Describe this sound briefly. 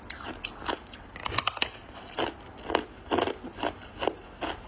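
Teeth biting into a large block of hard clear ice and crunching the pieces.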